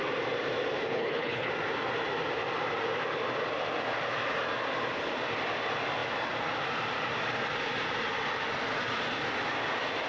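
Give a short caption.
Boeing 777-300ER's GE90-115B turbofan engines running at taxi power as the airliner rolls slowly past at close range: a steady jet rush with a faint high whine.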